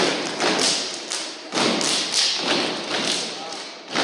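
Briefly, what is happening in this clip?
Step routine.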